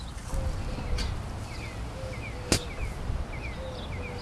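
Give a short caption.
Birds chirping outdoors.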